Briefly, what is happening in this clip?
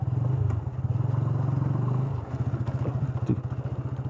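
Motorcycle engine running at low speed in a low gear on a rough dirt track, its exhaust pulsing evenly.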